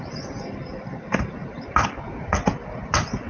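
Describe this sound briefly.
Bolo knife chopping bamboo on a wooden block.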